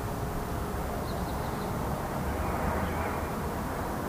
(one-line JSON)
{"title": "Glorieta, NM, so called USA - GLORIETA more fresh july", "date": "2018-07-01 10:44:00", "latitude": "35.57", "longitude": "-105.76", "altitude": "2253", "timezone": "America/Denver"}